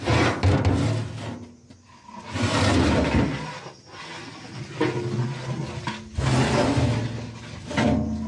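Lids of large aluminium cooking pots scraping and knocking against the rims as they are shifted and lifted, in several uneven goes with a light metallic ring. The loudest knock is about half a second in.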